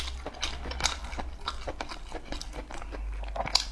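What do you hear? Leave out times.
Close-miked chewing of braised pork knuckle and rice.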